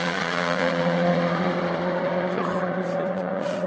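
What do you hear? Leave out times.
Subaru WRX STI's turbocharged flat-four, built to about 590 whp on a BorgWarner S200 turbo at 1.9 bar, accelerating hard on a 100–200 km/h run as it approaches and passes, its note climbing and growing louder.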